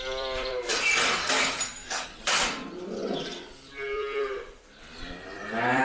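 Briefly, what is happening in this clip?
Several cows mooing over and over, long drawn-out calls that sometimes overlap.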